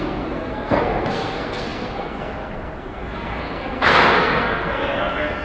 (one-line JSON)
{"title": "Hohestr., Passage", "date": "2008-12-31 23:45:00", "description": "31.12.2008 23:45 Silvester", "latitude": "50.94", "longitude": "6.96", "altitude": "67", "timezone": "Europe/Berlin"}